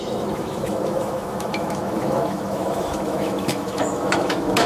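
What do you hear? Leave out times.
Wooden knocks and clunks as a heavy 6x6 timber post is marked with a square and shifted on a metal miter-saw table.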